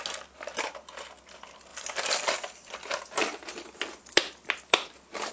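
Clear plastic tackle trays being handled: latches snapped and lids opened, with hard plastic deep-diving crankbaits rattling against each other and the tray. A quick run of clicks and rattles, with a few sharp clicks in the second half.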